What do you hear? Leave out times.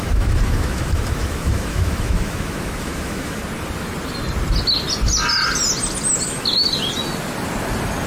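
Outdoor forest ambience: a steady background hiss with scattered short bird chirps and calls.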